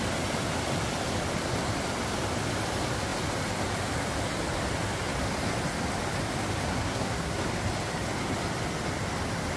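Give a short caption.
A rocky brook cascading over boulders and small falls: a steady roar of rushing, splashing water.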